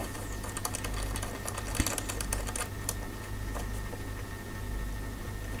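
Small metallic clicks, taps and scrapes of a binding post, its nut and a small hand tool being fiddled into place behind a metal instrument panel. The clicks come thickest in the first half, with one sharper knock about two seconds in.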